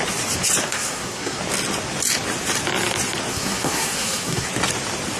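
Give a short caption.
Three-week-old kittens scrabbling about, with irregular small scratches and clicks.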